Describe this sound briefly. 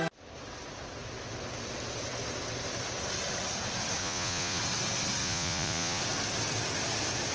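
Pakistan Railways Awam Express passenger train rolling past, a steady rush of wheel-on-rail noise from its coaches.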